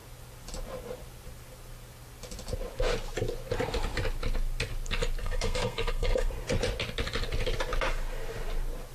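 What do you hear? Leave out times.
Typing on a computer keyboard, with clicks: a few scattered keystrokes.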